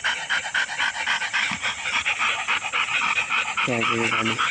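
Dogs panting rapidly while tugging at a stick held between a Labrador and a German Shepherd, with a short low hum about four seconds in.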